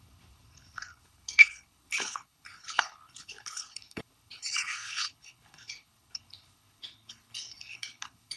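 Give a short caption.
Spoon stirring and scooping a thick wet paste of soaked slate pencil pieces in a stainless steel bowl: faint, irregular squelches and clicks of the spoon against the metal.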